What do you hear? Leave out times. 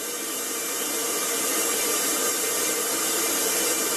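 Air-driven vacuum pump hissing steadily, with its air compressor running, as it pulls a car's AC system down toward minus 29 inches of vacuum.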